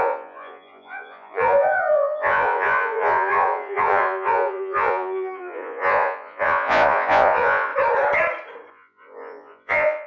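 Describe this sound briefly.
Dogs in shelter kennels barking and howling, with many barks overlapping.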